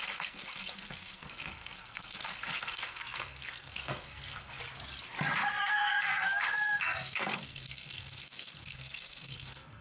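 Kitchen tap running and splashing into the sink as cassava roots are washed under it; the water stops about a second before the end. Around the middle a rooster crows once, a call of about two seconds, just after a sharp knock.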